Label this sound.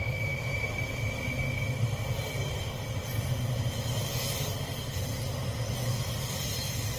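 train wheels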